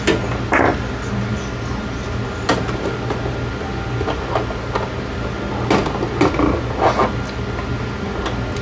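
Scattered sharp clicks and light knocks from hands working the plastic tonearm and cueing-lift mechanism of a JVC AL-A151 turntable while the cueing lift is adjusted, over a steady low hum.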